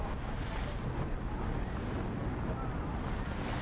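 Wind buffeting the microphone over the steady wash of choppy open sea.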